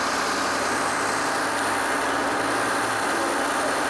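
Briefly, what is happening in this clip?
City transit buses idling at the curb, a steady engine rumble under dense street noise, with people talking around them.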